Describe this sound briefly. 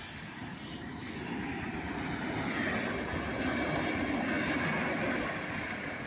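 Freight train rumbling along the track.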